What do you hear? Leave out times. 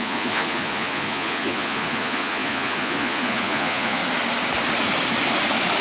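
Water rushing over a rock ledge of a small waterfall into a pool: a steady hiss that grows gradually louder.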